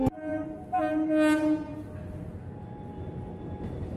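Train horn: a brief note near the start, then a steady blast of about a second, with train running noise underneath.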